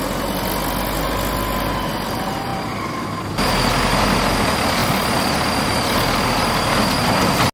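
Wheel loader's diesel engine running steadily, louder after a change about three and a half seconds in, then cutting off suddenly near the end.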